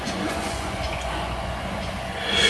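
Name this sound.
breathing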